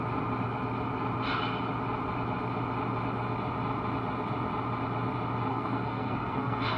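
Model diesel locomotive's onboard sound system playing a steady diesel idle hum while the engine stands still. The locomotive is not shutting down when switched off.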